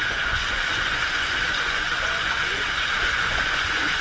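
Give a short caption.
Water running steadily down a water slide, an even rushing sound.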